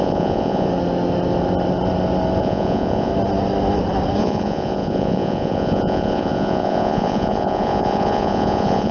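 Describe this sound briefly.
Formula Ford 1600 race car's 1.6-litre Ford Kent four-cylinder engine at racing revs, heard from on board. Its pitch climbs slowly and dips back a few times as the driver works the throttle and gears, with wind rush over it.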